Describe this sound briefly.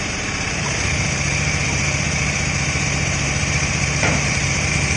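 An engine running steadily.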